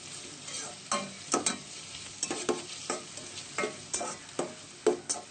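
Sliced onions frying in oil in a pot, sizzling, while a spoon stirs them, scraping and knocking against the pot about twice a second; the onions are being fried down into beresta.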